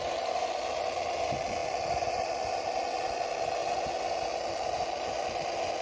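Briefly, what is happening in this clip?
Simulated truck engine sound played through the small speakers of the RC GAZ-66 model's Das Mikro TBS Mini sound module.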